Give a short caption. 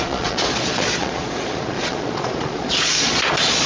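Pages of a paperback picture book being handled and turned: soft paper rustles and small taps.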